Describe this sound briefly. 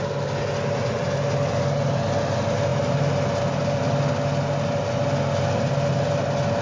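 Carlton tracked, remote-controlled stump grinder running, its cutter wheel grinding into a tree stump.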